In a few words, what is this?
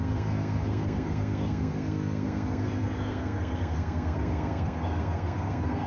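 engine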